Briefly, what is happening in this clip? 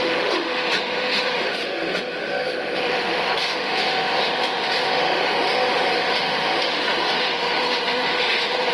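Trawler's trawl winches hauling in the steel warps: a steady mechanical hum with a held tone and constant light rattling.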